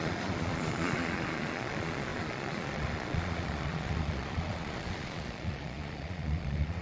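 Steady rush of sea surf breaking on the beach, mixed with wind buffeting the microphone in an uneven low rumble.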